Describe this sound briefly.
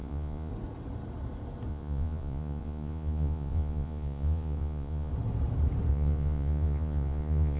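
Low, steady rumble of a car driving, heard from inside its cabin: engine and tyre noise on a rough road.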